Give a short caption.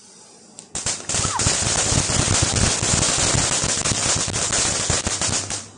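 Firework fountain spraying with a steady hiss.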